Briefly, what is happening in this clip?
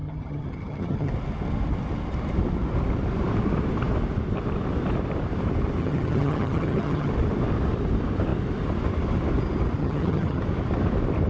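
Wind rushing over a handlebar-mounted camera's microphone as a bicycle coasts fast downhill: a steady, heavy rumbling rush.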